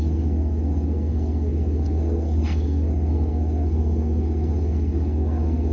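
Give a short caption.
Steady low hum throughout, with a few faint scratches and clicks from scissor tips poking polyester fiberfill into a crocheted amigurumi head.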